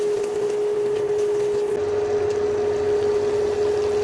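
Garlic and tomatoes frying in butter in a pan on an induction cooktop: a light sizzle with faint crackles over the cooktop's steady, even hum.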